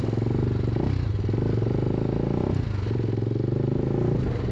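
Sport motorcycle engine running as the bike is ridden on a rough road, its note dipping and picking back up about a second in and again near three seconds in, as with a throttle change or gear shift.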